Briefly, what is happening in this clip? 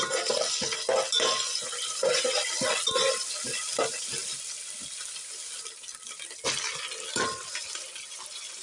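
Food frying in hot oil in a steel pot.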